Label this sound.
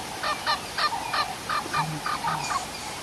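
animal calls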